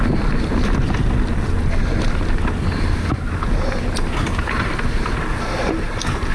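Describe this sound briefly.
Riding an electric mountain bike (Cube Stereo Hybrid 140) along a rough dirt trail: continuous rumble of tyres and frame over the ground and wind buffeting the camera microphone, with a faint steady whine from the e-bike's motor coming and going.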